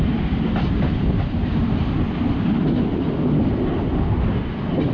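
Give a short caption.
Passenger train carriage in motion, heard from inside: a steady rumble of wheels on rails with clickety-clack over the rail joints.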